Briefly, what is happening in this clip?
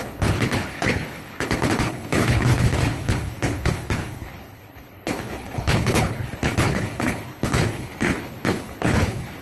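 Fireworks display: aerial shells bursting in a rapid, nearly continuous barrage of bangs and crackle.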